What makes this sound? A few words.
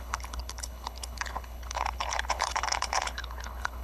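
dog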